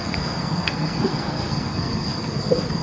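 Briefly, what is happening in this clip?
Crickets trilling at night in one steady, unbroken high band, with scattered short high chirps and ticks over it and a faint low rumble underneath.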